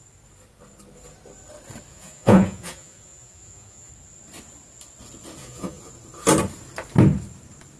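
Wooden boards knocked and set down against each other while pieces of a small counter are fitted together: one sharp knock about two seconds in and two more close together near the end, with lighter taps and handling rustle between.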